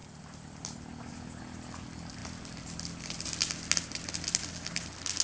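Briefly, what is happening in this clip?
Fire crackling and popping.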